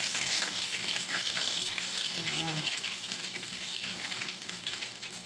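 Hot oil crackling and sizzling in a frying pan where breaded fish fillets have finished frying and are lifted out with tongs. The crackle eases a little after the middle.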